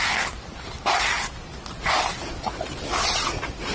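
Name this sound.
mane brushing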